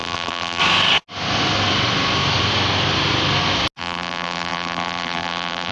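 Steady background hum and rumble, like a running engine or machine, broken twice by abrupt cuts to silence about one and four seconds in.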